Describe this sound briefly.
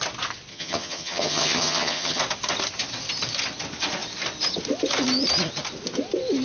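Several pigeons cooing again and again in low coos that rise and fall.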